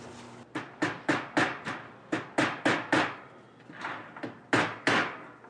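Hammer tapping small nails into a wooden fence-picket board: a steady run of sharp strikes, about three a second, starting about half a second in.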